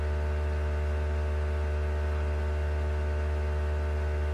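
Steady low hum with a faint hiss, unchanging throughout, with no other event.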